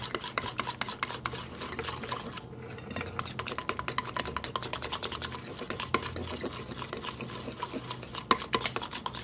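Wire whisk beating a thin sugar glaze in a stainless steel bowl by hand, a fast run of clicks and scrapes of metal on metal, with a brief pause about two and a half seconds in.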